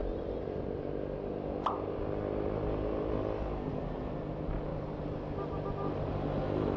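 Yamaha scooter engine running steadily under way in road traffic, swelling slightly near the end. A single sharp click about one and a half seconds in.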